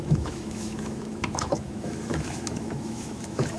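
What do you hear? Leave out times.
Fishing kayak rocking on open sea: water slapping against the hull, with repeated short clicks as a conventional jigging reel is cranked and the rod worked.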